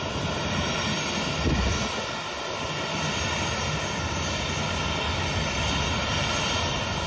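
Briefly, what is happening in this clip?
Boeing 737 airliner's jet engines running at low taxi thrust while it rolls slowly on the runway: a steady whine with several tones over a rumble.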